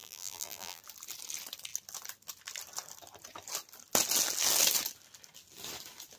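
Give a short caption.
Plastic shrink-wrap being torn and crumpled off a DVD case: an irregular run of crinkling and ripping.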